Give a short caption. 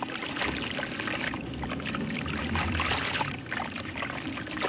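Hands sloshing and squelching through muddy sand-and-water slurry in a plastic tub, with continuous splashing and dripping as wet sand is squeezed and lifted out.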